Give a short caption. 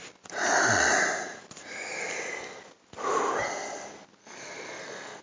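A hiker breathing hard after a steep climb.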